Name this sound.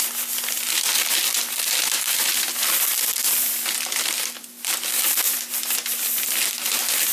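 paper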